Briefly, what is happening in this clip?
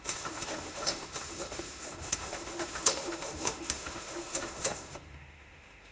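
Wire whisk stirring and clicking against a steel saucepan of thickened, bubbling chocolate syrup, with a sizzle from the boiling syrup.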